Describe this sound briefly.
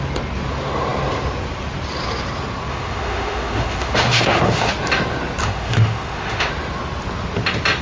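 Wooden boards handled by hand on a workbench: quiet scrapes and a few light knocks as a glued side piece is set in place.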